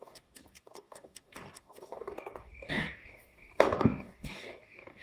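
Paperboard camera box being handled as its inner box is slid out of the sleeve: a run of light clicks and finger taps, then a couple of louder scrapes and thumps past the halfway point.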